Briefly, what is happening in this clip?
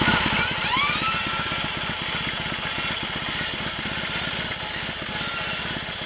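BMW R18's 1802cc air-cooled boxer twin idling with a steady low pulse just after starting, growing slowly fainter as the bike backs away.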